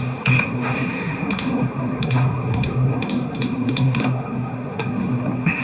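Computer keyboard keys and mouse buttons clicking: about ten faint, irregularly spaced clicks over a low steady hum.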